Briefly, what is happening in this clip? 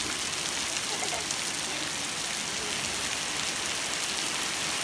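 Heavy rain falling steadily on a wet gravel yard and puddles, an even hiss.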